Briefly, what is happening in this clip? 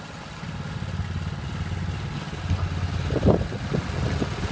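Portable sawmill's petrol engine running steadily with a low, even pulse.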